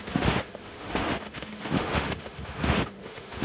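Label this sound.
footsteps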